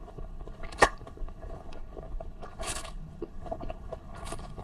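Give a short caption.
Stir-fried yakisoba noodles slurped into the mouth in several short slurps, with chewing and small wet mouth clicks between.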